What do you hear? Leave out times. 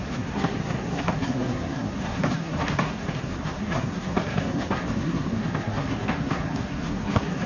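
Train running on the track.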